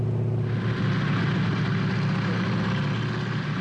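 Tank and military vehicle engines running steadily with a low hum, joined about half a second in by a steady rushing noise.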